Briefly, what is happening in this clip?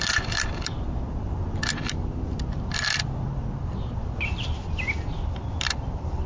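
Brass .22 LR cartridges clicking and rattling as they slide from a loading tube into the buttstock magazine tube of a Winchester Model 63 rifle, a few at a time.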